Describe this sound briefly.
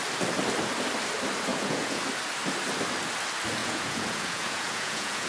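Heavy rain falling steadily.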